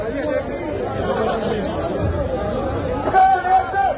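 Protest crowd talking and shouting over one another, with a louder voice calling out near the end.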